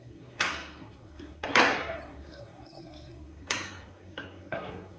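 Plastic push-up handles knocking and clicking against a plastic push-up board as they are lifted and fitted into its holes: a series of about seven short, sharp knocks, the loudest about two seconds in.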